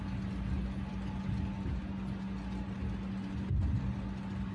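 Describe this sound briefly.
Model Chessie System coal train running on a layout: a steady low hum with a low rumble underneath.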